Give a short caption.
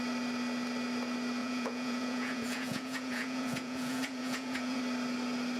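Vintage metal-bodied Hoover 417G cylinder vacuum cleaner switched on with a click.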